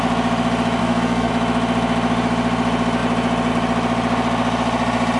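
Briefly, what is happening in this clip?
A river cruiser's inboard diesel engine running steadily as the boat cruises along, a constant hum with a fast, even throb.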